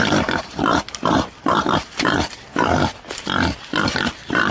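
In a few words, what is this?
wild boar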